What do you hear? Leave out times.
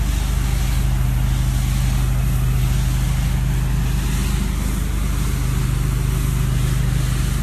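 An engine-driven spray rig running steadily, with a low engine drone under the hiss of a wand spraying a foaming bleach-and-soap mix onto concrete.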